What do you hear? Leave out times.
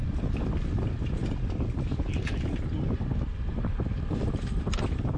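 Wind buffeting the microphone in a steady low rumble.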